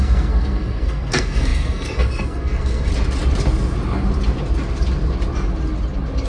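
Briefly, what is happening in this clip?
Inside a moving city bus: steady low engine and road rumble, with occasional sharp clicks and knocks from the bus body.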